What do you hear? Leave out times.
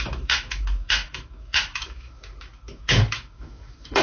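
Rapid, irregular clicking of a spark igniter as a gas stove burner is lit.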